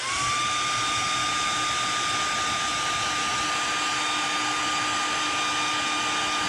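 Hair dryer blowing on freshly airbrushed paint to dry it: the motor spins up within about half a second, runs steadily with a whine over the rush of air, and winds down near the end.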